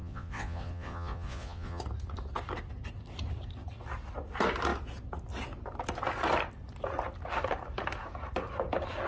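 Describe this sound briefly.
A dog nosing, pawing and chewing at a treat-puzzle toy, with an irregular run of knocks and clatters from the toy's moving pieces.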